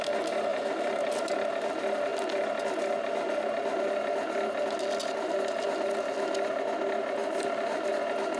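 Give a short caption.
The 1 HP electric motor and gear drive of a BLUEROCK MWS-808PMO motorized wire stripper running steadily with a constant whine, with scattered short clicks and rattles as stranded copper wire is fed through its cutting and feed rollers.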